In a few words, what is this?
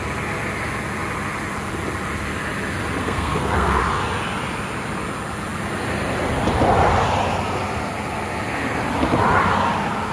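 road traffic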